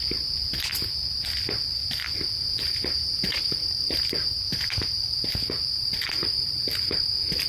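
Footsteps walking at an even pace, about three steps a second, over a steady high-pitched buzz of insects.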